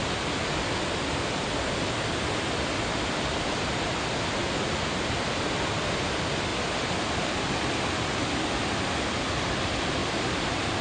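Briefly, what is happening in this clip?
River running high and fast over rocky rapids: a steady, loud rush of water.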